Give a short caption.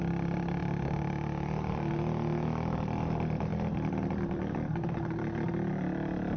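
Small motorbike engine running while riding, with a steady note.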